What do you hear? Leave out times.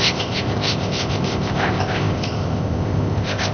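Kitchen knife sawing through a stack of dry phyllo pastry sheets: quick rasping back-and-forth strokes in three runs with short pauses between them.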